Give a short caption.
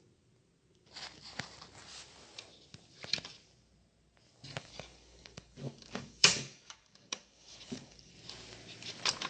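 Hands handling a Husqvarna 445 II chainsaw's plastic housing and working its bar-oil filler cap loose.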